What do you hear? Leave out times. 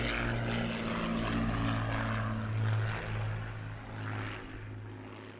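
Avro Lancaster's four Rolls-Royce Merlin V12 engines and propellers during a low pass.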